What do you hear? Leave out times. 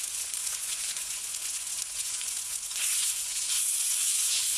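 Marbled Miyazaki beef steak sizzling on a Yokozawa Teppan iron plate over a wood fire: a steady high hiss with small crackles.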